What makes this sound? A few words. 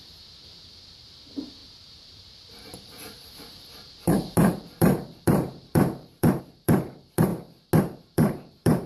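hammering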